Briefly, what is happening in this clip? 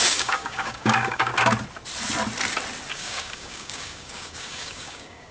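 Dry leaves crackling and rustling as they are tipped onto a compost pile and spread by hand.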